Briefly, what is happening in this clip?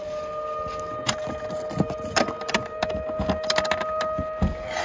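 Outdoor tornado warning siren wailing, its pitch slowly rising and falling.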